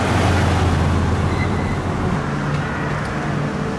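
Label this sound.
jet ski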